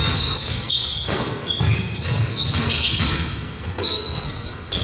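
Basketball play on an indoor court: sneakers squeaking on the floor again and again, over the ball bouncing in irregular thuds.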